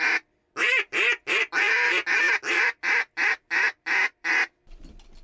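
Mallard duck call blown in a long, even series of loud quacks, about four a second with a short break about half a second in. The quacking stops about four and a half seconds in.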